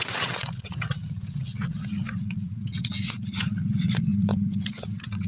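A small metal spade scrapes and digs in forest soil and dry leaves, making a scatter of short clicks and scrapes over a steady low rumble.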